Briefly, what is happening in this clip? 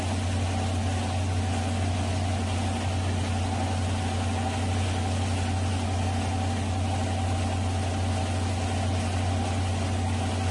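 Twin gasoline inboard engines of a 1978 Carver 28-foot cruiser running steadily under way: a loud, even drone with a deep hum that holds the same throughout.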